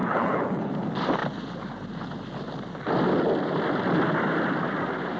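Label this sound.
explosion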